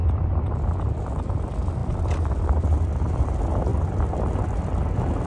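Steady low rumble of road, engine and wind noise inside a moving car's cabin as the car picks up speed.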